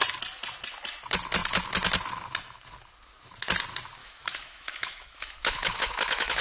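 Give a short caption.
Paintball markers firing in rapid strings of shots, burst after burst with short gaps, some strings close and loud and others farther off.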